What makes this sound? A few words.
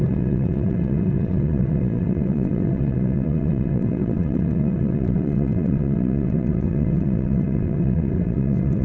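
jet engine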